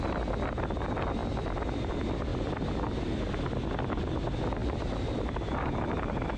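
Steady rush of airflow buffeting the microphone of a camera mounted on a hang glider in flight. A faint high whistle holds steady through it.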